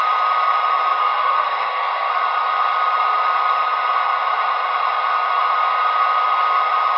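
A Bachmann HO GP35's TCS WOW Sound decoder playing its dynamic braking sound from the model's onboard speaker: a steady, quite loud rush of dynamic-brake grid-fan noise, with a high whine held on one pitch.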